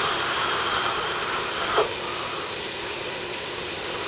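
A person slurping thick hot chocolate from a mug: a short sucking hiss near the start, then only a faint steady hiss, with a light tap about two seconds in.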